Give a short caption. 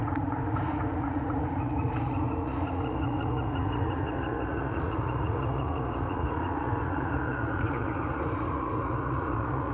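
Wind-driven wire-and-disc sound-collecting instruments strung among trees, giving several steady droning tones layered together.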